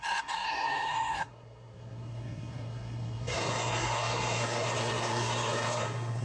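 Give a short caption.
A handheld air horn sounds several short blasts.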